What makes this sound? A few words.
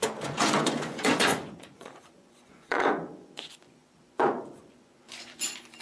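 hand clap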